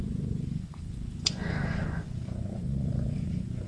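Domestic cat purring close by, a faint low rumble that comes in repeated spans, with a single sharp click about one and a half seconds in.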